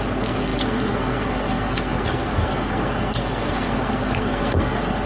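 Raw sandfish (hatahata) being handled and cut with a kitchen knife on a plastic cutting board: small wet squishes and light clicks, with one louder knock about three-quarters of the way through. A steady low hum runs underneath.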